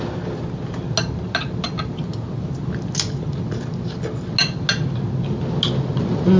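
Close-miked eating of a smoked turkey wing: chewing with a string of sharp, wet mouth clicks and lip smacks, the loudest about four seconds in, as meat is pulled off a fork and fingers are sucked clean. A brief low hum comes near the end.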